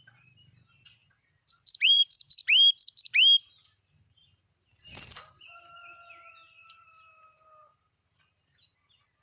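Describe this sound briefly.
A caged wild crested songbird calling in short bursts of quick, sharp notes that each slide down in pitch.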